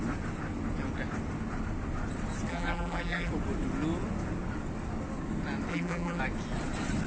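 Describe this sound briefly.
Coach bus cruising at steady speed, heard inside the passenger cabin: a loud, even engine and road drone with a steady low hum.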